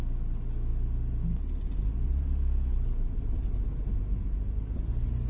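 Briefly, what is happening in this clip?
Turbocharged Proton Wira's four-cylinder engine heard from inside the cabin, driving off and accelerating through the gears. The revs climb and drop several times as it shifts, over a steady low engine rumble.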